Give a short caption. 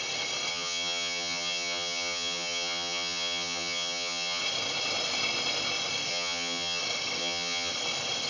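SDS drill, hammer action off, turning a 4-inch diamond core bit as it starts its cut into a concrete block wall under light pressure: a steady motor whine with grinding.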